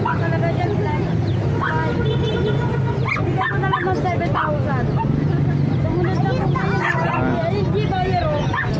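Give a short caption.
Dogs barking and yipping in short bursts over a crowd talking.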